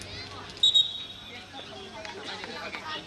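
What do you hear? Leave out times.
Spectators talking along the touchline at a football match.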